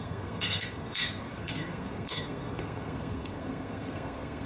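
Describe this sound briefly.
A metal spoon clinking and scraping against a plate of curry paste.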